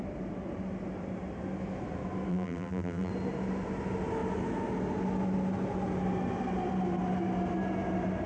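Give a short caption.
Madrid Metro train pulling into an underground station and braking to a stop, its rumble growing louder as it arrives. Its motor whine falls steadily in pitch as it slows, over a steady low hum.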